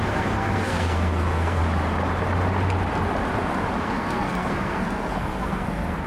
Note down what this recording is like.
LA - pasadena intersection, colorado / los robles; traffic and passengers;